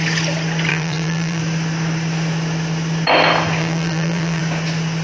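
Milk poured from a glass into a stainless steel saucepan, then a single sharp knock about three seconds in. A steady low hum runs underneath.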